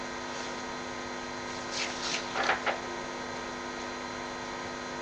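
Steady electrical hum, with a brief rustle of a paper sheet being handled and lifted about halfway through.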